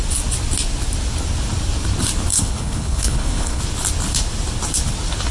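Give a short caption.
Guinea pigs chewing raw carrot pieces.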